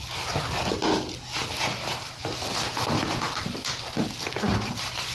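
A padded paper mailer envelope being handled and opened, giving scattered rustles and crinkles with a sharper crackle about half a second in.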